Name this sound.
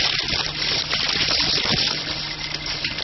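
crackle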